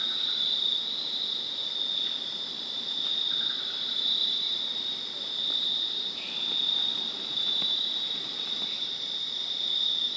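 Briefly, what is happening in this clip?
Evening insect chorus, a steady high-pitched pulsing trill.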